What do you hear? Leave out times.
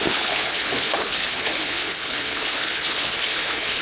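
Salmon fillets sizzling steadily in a red wine and garlic sauce in a nonstick frying pan, with a few light clicks as metal tongs turn the fish.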